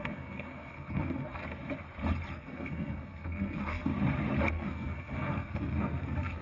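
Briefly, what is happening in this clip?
Water rushing along and slapping against the wooden hull of a Thistle racing dinghy under sail, coming in irregular surges, with wind buffeting the microphone.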